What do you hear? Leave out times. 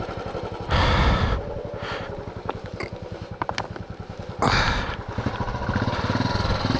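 Motorcycle engine revved hard.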